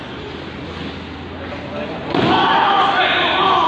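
Sparring in a karate kumite bout: a single sharp smack of a strike landing a little past halfway, followed straight away by loud shouting for the last second and a half.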